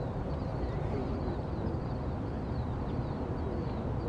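Small birds chirping in a steady run of short high notes, over a low steady rumble.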